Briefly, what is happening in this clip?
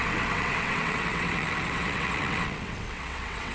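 Diesel engine of an old JCB 3D backhoe loader idling steadily.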